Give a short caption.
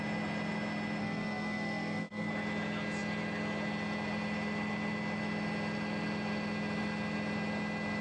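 Aircraft engine drone heard from inside the cabin.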